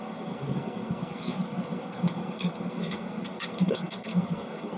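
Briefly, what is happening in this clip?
Small plastic clicks and taps from a laser printer drum unit being handled and fitted together.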